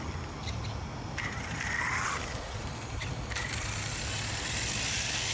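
Wind rumbling on the microphone, with a few light clicks; near the end the whine of the RC car's Surpass Hobby 3500 kV brushless motor rises in pitch as it accelerates away.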